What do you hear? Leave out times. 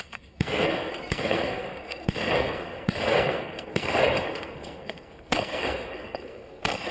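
Shotgun fired in quick succession at steel knockdown targets.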